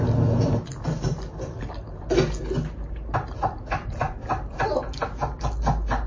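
Close-up eating sounds: chewing and wet mouth clicks, two to four a second, as steamed dumplings are eaten off a metal fork. A sharp knock about two seconds in is the loudest sound. A low steady hum stops about half a second in.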